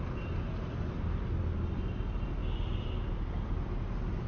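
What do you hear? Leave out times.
Road traffic.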